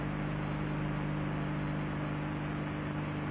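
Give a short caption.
Steady electrical mains hum, a few low tones held unchanging, over constant hiss. It is the noise floor of an old analogue video recording, with no other sound standing out.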